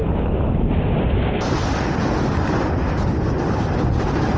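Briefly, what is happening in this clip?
Steady loud rush of big-water river rapids, heard from inside the whitewater.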